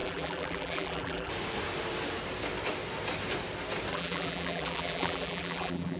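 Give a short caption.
Factory machinery clatter: dense rattling with many sharp clicks as potato chips drop through a multihead weigher and bag-packing machine, over a faint machine hum.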